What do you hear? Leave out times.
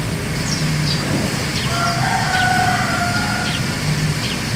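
Outdoor ambience.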